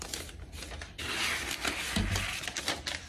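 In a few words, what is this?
protective wrap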